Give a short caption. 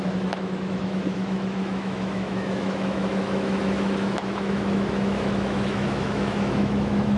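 Motor launch engines accelerating hard from a standing start.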